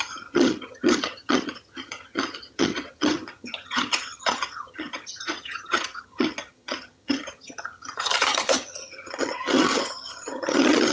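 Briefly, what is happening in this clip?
Crushed ice being chewed in the mouth.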